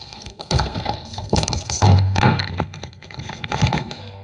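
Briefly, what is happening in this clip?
Handling noise from a phone camera being picked up and repositioned: a run of irregular sharp knocks and clicks with rubbing in between.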